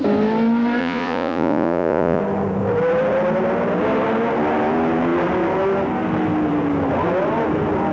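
1970s Formula 1 car engine heard from on board. It revs up through the gears, its pitch climbing and dropping back at each shift several times.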